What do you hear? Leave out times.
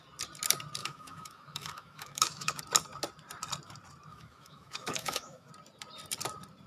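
Irregular sharp taps and clicks, sometimes several close together, over a faint steady high tone.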